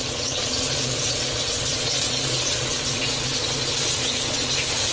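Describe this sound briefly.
Potato wedges dropped into smoking-hot oil in a kadai.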